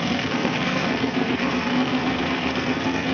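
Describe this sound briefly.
A mud-bog vehicle's engine running hard with a coarse, noisy sound.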